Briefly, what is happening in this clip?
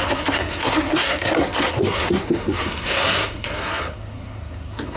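Irregular clicks, knocks and rubbing as the abrasive belt of a small belt sander is handled by hand and worked around its wheels, over a steady low hum.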